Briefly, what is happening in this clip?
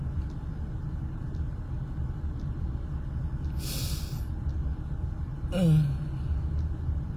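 A man weeping.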